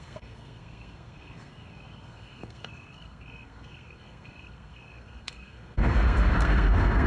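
Crickets chirping faintly, a steady run of short, evenly spaced chirps. About five and a half seconds in this cuts to a car driving with all the windows down: loud wind and road rumble.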